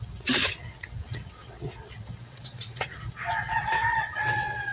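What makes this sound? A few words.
rooster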